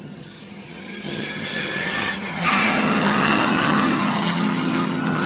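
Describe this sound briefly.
Short-wheelbase Land Rover Defender's engine revving hard as it slides through a loose dirt corner, with the tyres scrabbling on the gravel.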